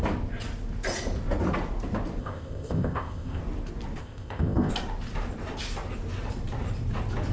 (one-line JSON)
{"title": "Volkstheater Flintsbach, backstage works", "description": "before the beginning of the performance, scenery works, calls etc. Opening night of the drama \"der juengste tag\". 200 year old wooden theatre, old technical devices. recorded june 6, 2008. - project: \"hasenbrot - a private sound diary\"", "latitude": "47.72", "longitude": "12.13", "altitude": "472", "timezone": "GMT+1"}